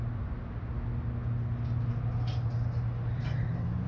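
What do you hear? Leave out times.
Vintage electric streetcar rolling slowly along its track.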